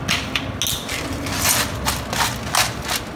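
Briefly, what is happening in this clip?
Kitchen handling noises: a string of sharp clicks and knocks with short scrapes, about a handful in all.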